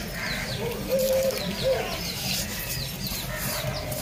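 A chicken clucking faintly in the background, two calls about a second in, with small birds chirping high and thin throughout.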